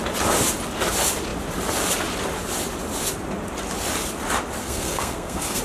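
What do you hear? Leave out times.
Julienned potato strips frying in oil in a black pan.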